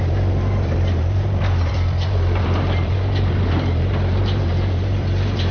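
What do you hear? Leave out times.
Tractor engine running steadily under load, driving a Massey Ferguson small square baler with a mechanical clatter of knocks.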